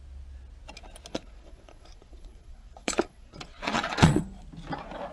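Loose steel drill bits and machinist tooling clinking and rattling in a tool-chest drawer as they are handled, with sharp clicks at first and a denser clatter and a heavy clunk past the middle as a drawer is pulled open.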